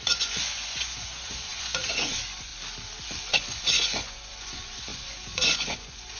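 Steel spoon stirring and scraping fenugreek leaves, onion and peas around a pot, in many quick strokes, over a light sizzle of the vegetables cooking in oil.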